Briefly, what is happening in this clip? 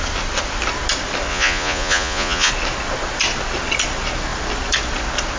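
A person chewing a mouthful of wrapped grilled pork, close to the microphone.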